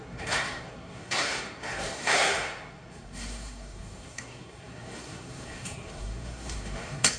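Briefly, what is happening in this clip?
Metal spoon and metal chopsticks clinking and scraping against a ceramic bowl while jjajangmyeon noodles are mixed into their black-bean sauce. A few longer scrapes early on.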